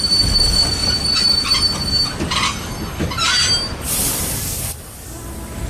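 Train wheels and brakes squealing as the train brakes to a stop: a steady high squeal, then several shorter squeals, then a burst of hiss lasting about a second near the end.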